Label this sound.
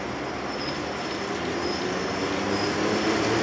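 train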